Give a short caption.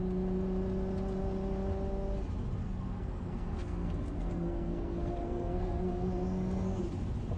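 Nissan Skyline R33's built RB25DET turbocharged straight-six pulling steadily, heard from inside the cabin.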